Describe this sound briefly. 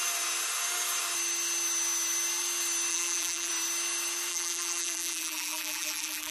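A few scattered light clicks of metal hand-tool work on brass.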